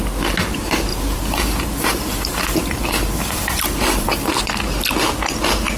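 Close-miked mouth sounds of eating yogurt off a spoon: many short, wet clicks and smacks of the lips and tongue as it is chewed and swallowed.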